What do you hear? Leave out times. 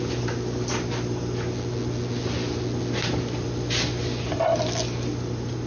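Steady low hum with scattered light knocks and clicks of kitchen handling.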